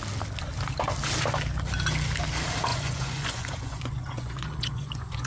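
Eating at a hotpot: scattered light clicks and knocks of chopsticks against small bowls and a steel pot, with chewing, over a low steady hum.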